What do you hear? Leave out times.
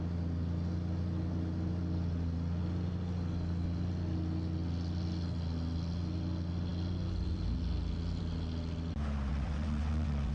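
Off-road vehicle engines running steadily, their pitch rising and falling a little.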